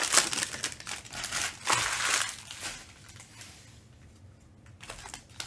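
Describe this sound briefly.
Foil trading-card pack wrappers being torn open and crinkled by hand, in repeated bouts of crinkling and tearing with short pauses between.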